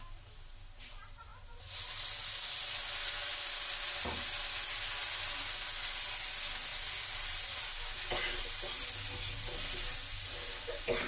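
Liquid hits a hot iron kadai of frying onion-tomato masala: a sudden loud sizzle about one and a half seconds in, which then keeps hissing steadily. A few knocks and scrapes of a metal spatula against the pan come in the second half.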